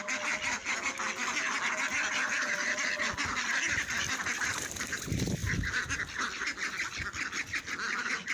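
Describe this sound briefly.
A flock of domestic ducks quacking, with many rapid calls overlapping without pause.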